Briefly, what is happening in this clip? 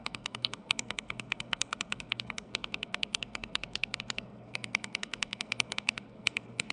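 Typing on a mechanical keyboard with lubed Akko CS Silver linear switches in a Tofu65 V3 with a brass plate and Cherry-profile PBT keycaps: a fast, continuous stream of key clacks as the keys bottom out, with a few short pauses.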